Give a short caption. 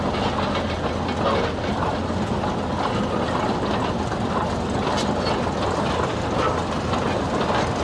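Large Case steam traction engine moving slowly past.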